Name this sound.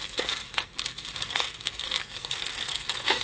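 sand-cement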